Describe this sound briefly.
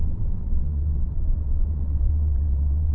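Steady low rumble of a moving car's road and engine noise heard from inside the car.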